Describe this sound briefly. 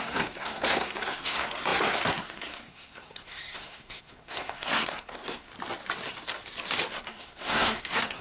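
Foil-lined insulated food delivery backpack being unfolded and handled: irregular crinkling and rustling of the lining and fabric shell, with scattered clicks.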